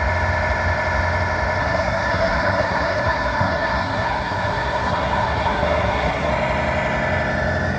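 Simulated big-rig diesel engine sound from a radio-controlled model semi truck's sound module, running steadily, with a rising tone near the end.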